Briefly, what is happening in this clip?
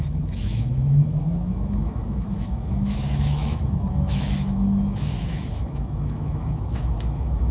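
Yarn drawn through crocheted stitches with a metal sewing needle while seaming two panels.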